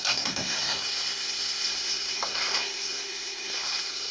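Layered feteer meshaltet flatbread frying in butter and oil in a pan, with a steady sizzle. A couple of sharp clicks come near the start as the spatula touches the pan.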